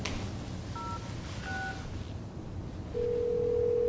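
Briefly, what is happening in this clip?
Phone call being placed: a click, two short touch-tone keypad beeps.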